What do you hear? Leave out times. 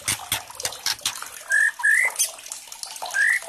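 White-rumped shama singing in quick phrases of repeated sliding whistled notes, broken by many sharp, dry clicks: the loud crackling 'kretekan' calls of an agitated murai batu.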